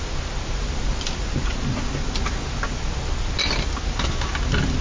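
Scattered small clicks and taps of tools and parts being handled while assembling a circuit board, irregular rather than rhythmic, the sharpest about three and a half seconds in, over a low steady hum.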